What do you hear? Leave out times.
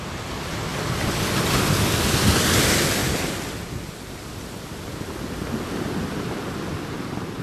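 Rushing of sea water and wind at the ocean surface.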